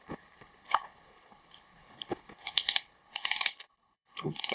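Small sharp clicks and rattles of a Nikkor 50mm f/1.2 lens's metal parts being twisted and pressed together while the aperture lever is lined up with its fork. There is one click about a second in, two quick runs of clicking around three seconds, and another short run near the end.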